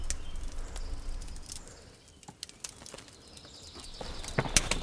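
Scattered crackles of a campfire over a low rumble, falling almost silent midway. Near the end a quickening run of knocks starts: horse hooves clip-clopping in.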